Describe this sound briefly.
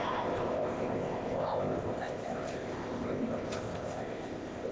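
Table tennis ball clicking on bats and table and bouncing, echoing in a large hall, under the chatter and shouts of players and spectators.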